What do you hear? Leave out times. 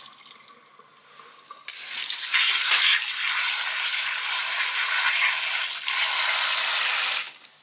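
Tap water running into a stainless steel kitchen sink and splashing over hands rinsing food in a small glass bowl. It is turned on and off several times, with long spells of running water. Before that there are a few faint drips and small splashes.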